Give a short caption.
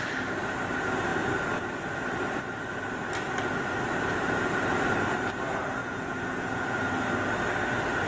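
Steady industrial machinery hum in a factory bay, carrying a persistent high whine.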